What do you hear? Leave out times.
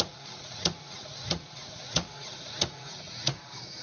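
Lego Technic automatic rubber-band gun driven by a Power Functions electric motor.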